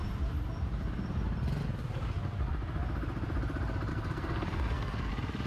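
Street-market ambience dominated by motorbike engines running close by, with a steady low rumble and an engine's rapid pulsing in the middle of the stretch, over indistinct crowd voices.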